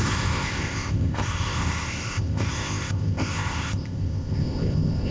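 Compressed air hissing in four bursts over about four seconds, cutting off sharply, over a steady low hum of factory machinery.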